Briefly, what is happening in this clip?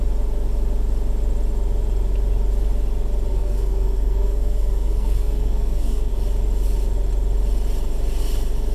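Toyota Corolla's four-cylinder engine idling steadily at a low idle, heard from inside the cabin.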